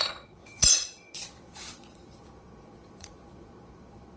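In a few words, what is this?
angle grinder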